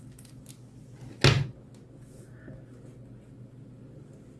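A few light clicks from crafting tools and paper being handled on a table, then one sharp knock about a second in, like something set down or tapped on the tabletop.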